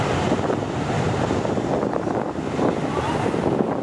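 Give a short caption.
An Airbus A320's twin IAE V2500 turbofan engines spooling up to takeoff power: a whine rising in pitch over loud, steady jet noise as the airliner starts its takeoff roll.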